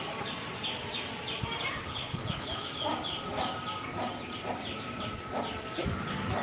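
Chickens in a flock of Aseel fowl calling: a steady run of short, high, falling peeps about three times a second, with lower, short clucks now and then.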